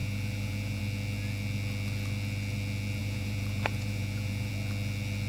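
Steady electrical mains hum with a fainter higher whine over it, and one small click about three and a half seconds in.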